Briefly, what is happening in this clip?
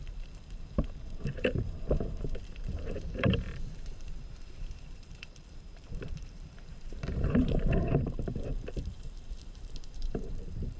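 Muffled underwater water-movement noise around a camera housing as a free diver swims up: irregular rushing, swishing surges.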